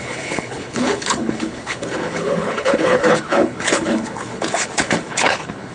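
Snow shovel scraping and knocking in packed snow: a run of irregular scrapes, with a cluster of sharp knocks about four and a half seconds in.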